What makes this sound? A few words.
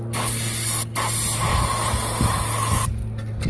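aerosol spray can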